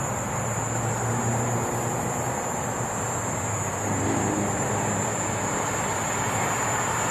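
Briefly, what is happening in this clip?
Outdoor night ambience.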